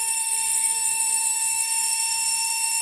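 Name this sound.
electric motor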